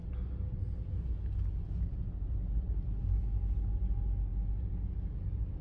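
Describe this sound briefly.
Steady low rumble of a car's engine and tyres heard from inside the cabin as the car drives slowly down a concrete parking-garage ramp.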